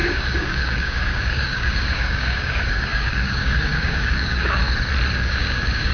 桃米紙教堂, 桃米里桃米巷 - Frogs chirping
Frogs chirping, Traffic Sound
Nantou County, Puli Township, 桃米巷52-12號, 18 April